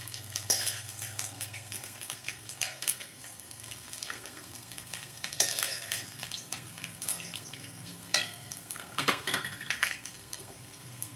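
Shredded coconut frying in oil in a metal kadai with a light, steady sizzle. A steel spoon scrapes and clinks against the pan several times as the fried coconut is scooped out.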